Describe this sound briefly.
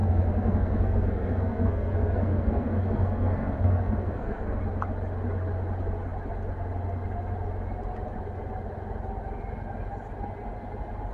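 Diesel engine of a GWR High Speed Train's Class 43 power car running loud as the train pulls away, its low hum fading steadily as it draws off into the distance.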